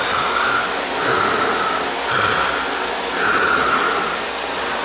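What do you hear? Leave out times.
Shower running, a steady hiss of water.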